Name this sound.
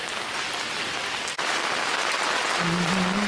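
rain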